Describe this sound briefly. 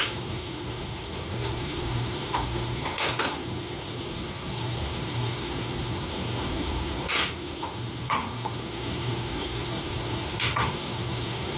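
Hand tools clinking and scraping on metal automatic-transmission parts as pliers and a pick work inside the case.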